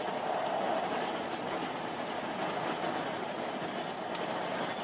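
Steady rumble of road and tyre noise from a vehicle driving at highway speed.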